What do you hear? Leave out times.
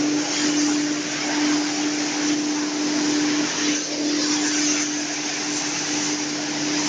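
Wood hammer mill and its centrifugal blower running, a loud steady whirring with a hum under it, broken by a few sharp knocks.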